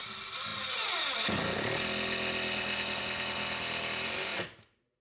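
Makita TD110 10.8 V cordless impact driver driving a long screw into wood. Its motor slows as the screw bites, then from about one and a half seconds in it runs louder and steadily with its impact mechanism hammering, and it stops abruptly once the screw is seated.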